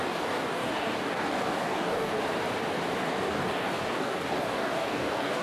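Steady, even hiss-like ambient noise of a large terminal concourse, with faint far-off voices now and then.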